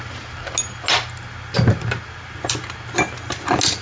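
About six sharp, irregular clicks and clinks of metal leather-tooling tools knocking against a granite countertop, the loudest about a second in.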